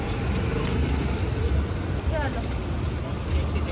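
Suzuki Dzire taxi driving up and stopping close by, its engine running over the low rumble of street traffic.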